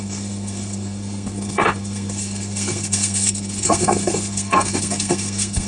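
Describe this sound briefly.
Hands working lavash dough on a countertop.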